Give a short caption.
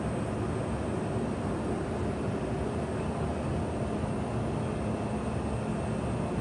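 Pilatus PC-12's single Pratt & Whitney PT6A turboprop engine and propeller running steadily in cruise, heard inside the cockpit: a constant low hum under a broad rush of airflow.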